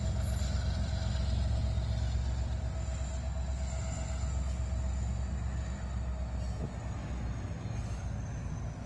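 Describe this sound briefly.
Freight train passing close by.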